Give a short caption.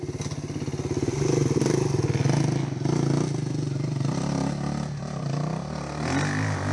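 Enduro motorcycle engines revving up and down as the bikes ride past.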